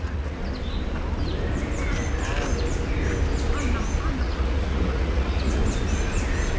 Pfaueninselchaussee, Berlin - caged and free voices
spoken words, peacock screams, wind, bird
Deutschland, European Union